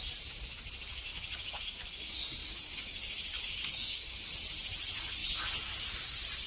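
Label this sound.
animal call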